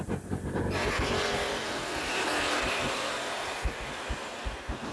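Road traffic: a car passing on the road, its noise swelling and fading over a few seconds, with low thumps about twice a second, the knocks of walking with the phone.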